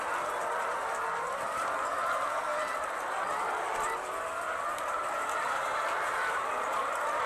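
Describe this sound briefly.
A large flock of caged laying hens clucking and calling all at once, many overlapping voices.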